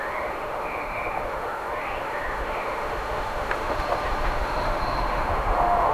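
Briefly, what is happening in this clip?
Birds chirping over a steady outdoor background hiss.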